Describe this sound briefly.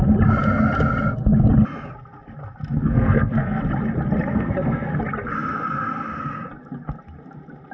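A diver breathing underwater during spearfishing.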